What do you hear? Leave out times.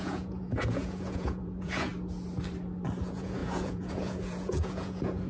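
Sharpie marker scratching around a wooden template on cotton fabric in short strokes, with sharp knocks as the template and marker are handled on the table and the rustle of fabric. A steady low hum runs underneath.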